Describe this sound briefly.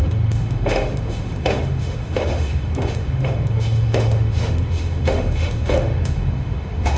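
Wooden spatula stirring and scraping whole seeds, fennel among them, across a dry nonstick frying pan as they toast.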